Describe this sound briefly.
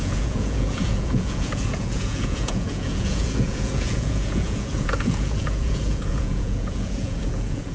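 Car cabin noise while driving on an unpaved forest road: a steady low rumble of engine and tyres, with scattered clicks and knocks from the car jolting over the bumps.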